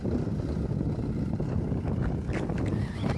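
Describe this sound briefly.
Ford tractor's diesel engine running steadily, with a low rumble and wind buffeting the microphone.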